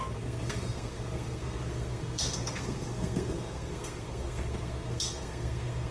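Whole strawberries dropped by hand into a stainless steel bowl on a kitchen scale, giving a few soft taps, over a steady low hum.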